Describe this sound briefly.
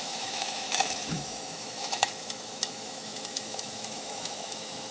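Liquid propellant from a canned-air duster spraying into a plastic cup of water.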